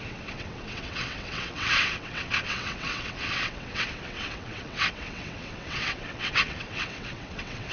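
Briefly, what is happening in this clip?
Irregular rustling and scuffing from a person moving in the dark.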